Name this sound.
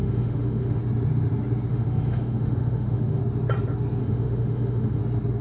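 hum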